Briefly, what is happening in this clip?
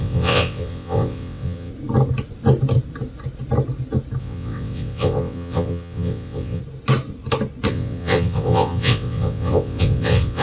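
Quick, irregular small metallic clicks and scrapes of a shallow hook pick working the pins of an LZ brass euro profile cylinder lock, held under tension by a long tension wrench in the top of the keyway.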